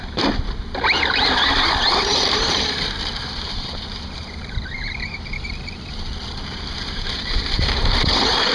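Electric Team Associated SC10 4x4 RC short-course truck: a sharp knock about half a second in as it hits the ground tumbling off a jump, then its motor whining up and down in pitch as it speeds off over rough ground, fainter in the middle and louder again near the end.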